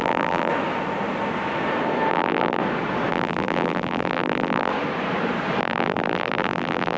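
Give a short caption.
Boeing 747-8's four GEnx turbofan jet engines at takeoff thrust as the airliner lifts off and climbs away: a steady, continuous roar with a faint whine that slowly drops in pitch.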